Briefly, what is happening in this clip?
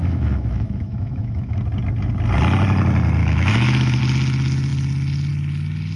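Ford 302 Windsor V8 running through a homemade twin exhaust.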